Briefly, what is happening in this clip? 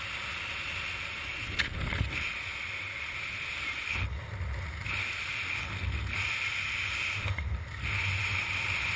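Wind rushing over a helmet camera's microphone during a descent under an open parachute canopy.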